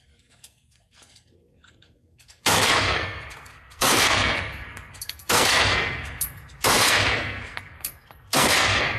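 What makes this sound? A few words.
pistol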